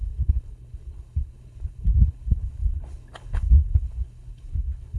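Low, gusty rumble of wind buffeting the microphone, rising and falling unevenly, with a few sharp clicks about three and a half seconds in.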